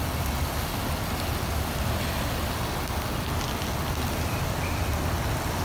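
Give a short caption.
Steady low rumble of wind buffeting the microphone outdoors, swelling and easing a little, with a few faint clicks.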